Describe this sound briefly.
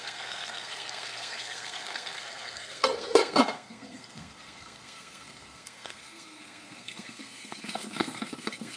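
Saucepan of chicken simmering on a wood stove with a steady hiss, broken by sharp clanks of the metal pan and its glass lid being handled.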